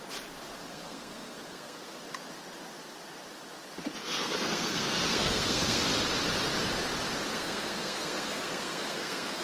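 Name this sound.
ocean surf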